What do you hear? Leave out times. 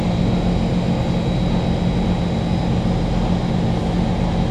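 Steady hum inside a Kawasaki Heavy Industries C151 MRT carriage standing at a station platform, with a faint high whine above it.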